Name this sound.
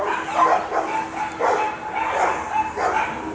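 dog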